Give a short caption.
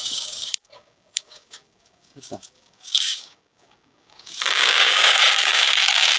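Freshly roasted coffee beans rattling out of a wire-mesh drum roaster onto a woven bamboo winnowing basket, in several dry bursts of rattling with short pauses between.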